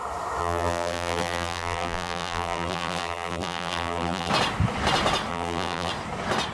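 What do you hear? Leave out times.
A train passing.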